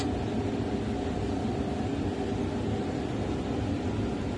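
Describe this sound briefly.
Generator set's engine running steadily: a loud, even drone.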